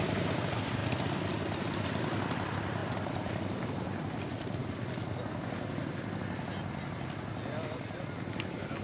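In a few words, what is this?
motorcycle engine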